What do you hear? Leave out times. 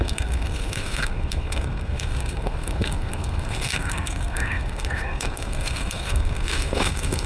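A small kindling fire of dry twigs being lit and fed by hand: faint, scattered sharp clicks, snaps and crackles of small sticks.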